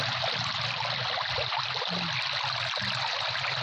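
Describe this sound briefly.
Muddy rain floodwater flowing fast over stones in a stream bed: a steady rush of water.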